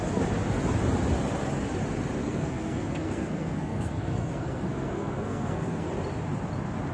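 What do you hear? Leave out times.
City street ambience: steady road traffic noise from passing cars, with a few faint clicks.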